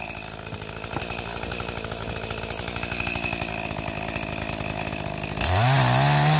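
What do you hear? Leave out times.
Two-stroke chainsaw cutting wood.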